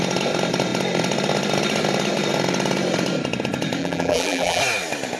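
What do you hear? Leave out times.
Jonsered 2186 two-stroke chainsaw with a 32-inch bar cutting through a white oak log at full throttle.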